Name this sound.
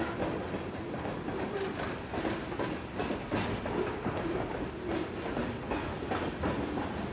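freight train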